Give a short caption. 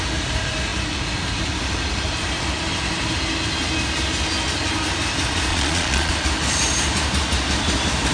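Freight train rolling past with a steady rumble of wheels on rail.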